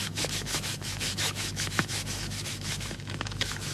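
Cloth and thread rubbing during hand sewing: a quick, irregular run of short scratchy strokes as the needle and thread are pulled through the fabric, over a steady low hum.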